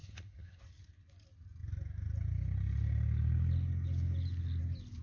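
A vehicle engine running steadily, a low hum that swells up about two seconds in and then holds. A sharp click at the very start.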